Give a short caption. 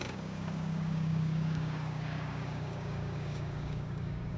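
Mitsubishi Lancer GT's four-cylinder engine running steadily at low revs.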